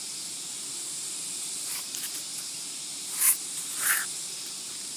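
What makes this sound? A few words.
insects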